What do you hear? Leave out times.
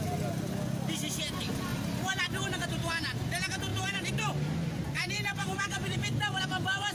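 Busy street ambience: a steady rumble of road traffic under a man's voice and crowd chatter.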